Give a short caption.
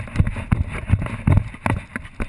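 A basketball bouncing on a hard outdoor court, with sneaker footsteps and scuffs in irregular thuds as players move, over low wind rumble on a body-worn camera's microphone.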